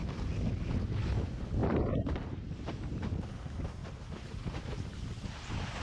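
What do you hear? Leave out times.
Strong wind buffeting the microphone over the rushing splash of water along a windsurf board sailing fast through chop.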